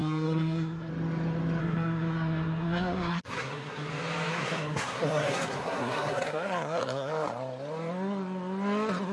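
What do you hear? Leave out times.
Rally cars passing one after another at full throttle, engines revving hard with the pitch climbing through each gear and dropping sharply at the shifts. There are a few sharp cracks along the way.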